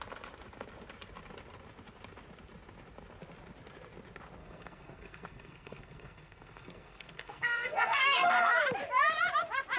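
A faint scuffling background with scattered light clicks. About seven and a half seconds in, a loud, high voice breaks in with a strongly wavering pitch.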